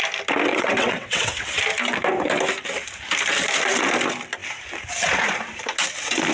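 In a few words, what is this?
shovel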